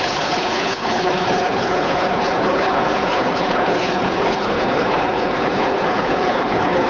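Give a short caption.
Fertilizer bagging machinery and belt conveyor running steadily: a dense, loud hiss with a few steady hums.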